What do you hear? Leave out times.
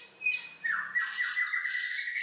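Caged siri-siri besar songbird singing energetically.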